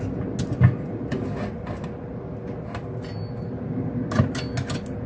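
Metal tongs clicking and tapping against a wire cooling rack and sheet pan as grilled pork belly strips are turned over: scattered light clicks, a soft knock about half a second in, and a quick cluster of clicks near the end. A faint steady hum runs underneath.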